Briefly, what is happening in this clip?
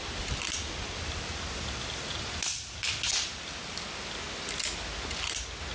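Daystate Red Wolf HP 5.5 mm PCP air rifle firing a group of shots.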